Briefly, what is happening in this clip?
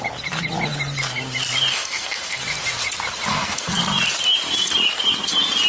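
Mountain gorillas grunting and giving low, drawn-out rumbling calls, several times.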